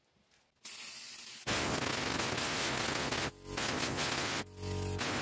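Compressed-air blow gun blasting in three long hissing bursts, blowing brake cleaner and leaked brake fluid out of the body seams around a rear suspension mount. A fainter, shorter hiss comes about half a second in.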